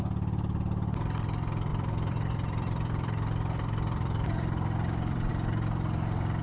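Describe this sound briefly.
Motorized outrigger boat (bangka) engine running steadily under way, loud and close, with the rush of water along the hull and outrigger.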